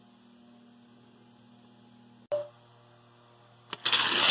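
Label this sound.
toy race track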